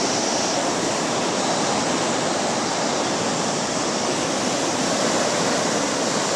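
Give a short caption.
Muddy flash-flood water rushing down a full wadi: a steady, unbroken rushing noise.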